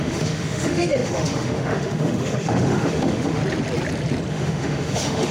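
People talking in French ("c'est bon") over a steady low drone that runs throughout.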